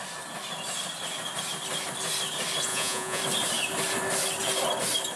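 GWR pannier tank steam locomotive No. 9681 chuffing past with a goods train, a steady run of exhaust beats a few per second that grow louder as it draws near.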